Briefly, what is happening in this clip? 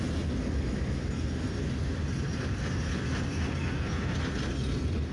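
Freight cars rolling past close by: a steady rumble and clatter of steel wheels on rail.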